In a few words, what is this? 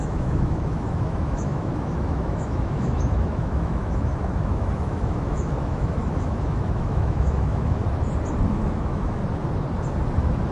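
outdoor ambience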